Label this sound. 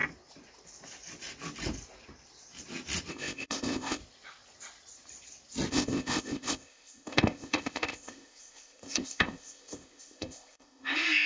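duck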